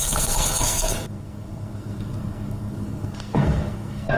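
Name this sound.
whisk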